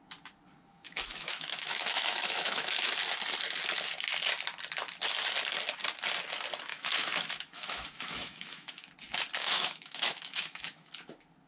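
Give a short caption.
Plastic bag of LEGO pieces being crinkled and opened.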